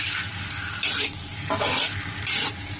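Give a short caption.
Sliced Huangyuan rice cake stir-fried in a wok.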